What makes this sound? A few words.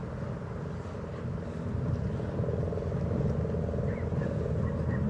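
ambient rumble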